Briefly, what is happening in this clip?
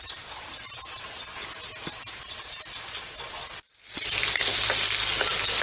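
Salmon steaks and scampi sizzling in an aluminium foil tray on a small grill.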